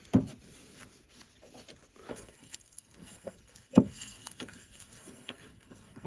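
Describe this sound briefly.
Irregular knocks, clinks and clatter of metal hardware being handled and fitted on a riding-mower cutting deck.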